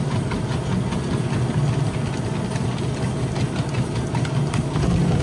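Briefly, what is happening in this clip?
Dog treadmill running steadily, its motor and belt giving a low, even hum, with faint scattered ticks of two small dogs' paws trotting on the belt.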